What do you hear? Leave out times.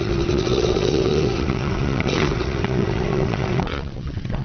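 Dirt bike engine running while riding.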